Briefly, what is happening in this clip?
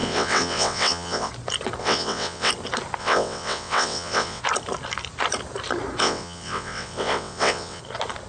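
Chewing gum chewed close to the microphone.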